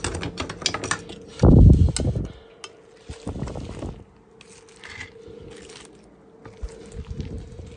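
Light clicks and clatter of kitchen utensils and dishes over a faint steady hum, with a loud low rumbling noise, under a second long, about one and a half seconds in.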